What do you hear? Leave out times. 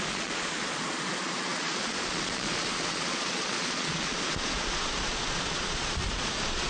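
Waterfalls rushing down a rock face, a loud, steady, even rush of falling water. It is interrupted by abrupt cut-offs.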